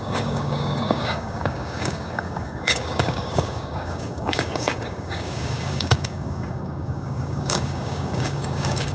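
Footsteps on pavement while the handheld phone rubs against a jacket, with a few sharp clicks and knocks from handling, the loudest about two and a half seconds in.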